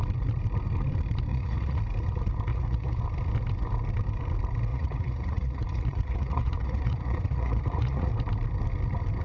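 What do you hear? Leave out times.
Steady low rumble of a handlebar-mounted GoPro riding over a gravel and dirt path: tyre and handlebar vibration plus wind on the camera, with scattered small clicks and rattles from the bumps.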